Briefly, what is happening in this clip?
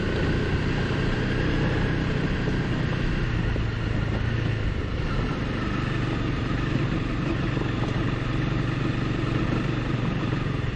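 Honda CRF300L Rally's single-cylinder engine running steadily at low speed on a dirt road, its pitch rising and falling slightly with the throttle.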